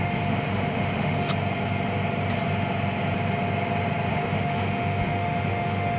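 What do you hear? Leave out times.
Steady mechanical room hum with a constant mid-pitched whine held throughout, and a few faint clicks.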